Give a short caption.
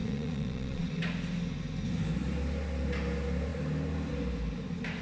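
Car engine running in a workshop with a steady low rumble that swells and drops a few times.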